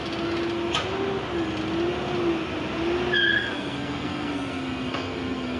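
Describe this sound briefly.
Road traffic: idling and slow-moving truck and car engines with a steady hum, a droning tone that wavers up and down in pitch, and a few brief sharp clicks.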